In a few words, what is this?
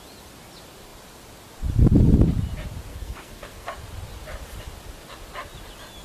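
bird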